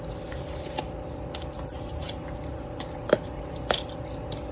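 A dog gnawing on a chew: a few faint, sharp clicks, the loudest near the middle, over a low steady hum.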